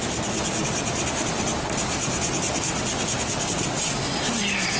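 Coloured pencil scratching back and forth on paper, rapid, even strokes several times a second, colouring in a small area.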